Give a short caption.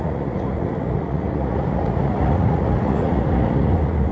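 Steady running rumble of a Keisei Skyliner express train heard from inside the car.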